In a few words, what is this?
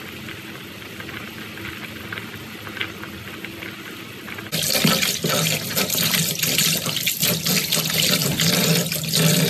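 water tap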